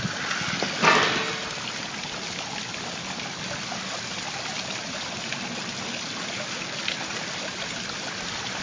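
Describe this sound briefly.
Fountain water running and splashing steadily.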